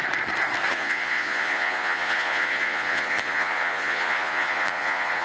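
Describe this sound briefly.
Steady running noise of a model train heard close up from a camera riding on it: a constant whine from its motor and gears mixed with the rattle of wheels rolling along the track.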